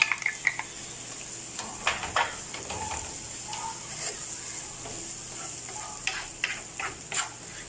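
Chopped garlic sizzling in oil in a frying pan with onion and carrot while a wooden spoon stirs it in, the spoon scraping and tapping against the pan in short strokes now and then.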